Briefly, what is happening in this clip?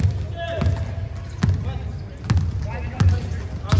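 A basketball being dribbled on an indoor court floor.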